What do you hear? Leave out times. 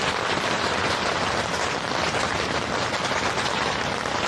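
Heavy rain falling steadily on a tent's fabric, a dense, even patter with no let-up.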